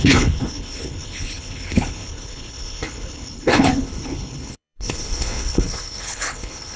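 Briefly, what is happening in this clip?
Insects chirring steadily in the background, with rustling leaves and a few sharp clicks as eggplants are snipped from the plants with scissors.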